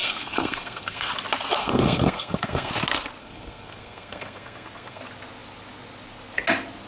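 Rustling and a quick run of clicks and knocks for about three and a half seconds, then quiet, with one sharp click about six and a half seconds in and a softer one just after.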